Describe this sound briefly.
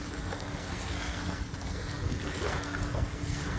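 Wind rumbling on the microphone over gentle lapping of shallow lake water on a pebble shore, with a few faint small splashes. A steady low hum runs underneath.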